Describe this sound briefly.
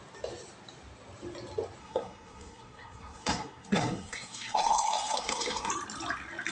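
A drinking glass and a water pitcher knock on the table as they are picked up and handled.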